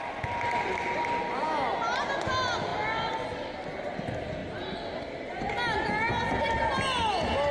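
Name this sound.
volleyball game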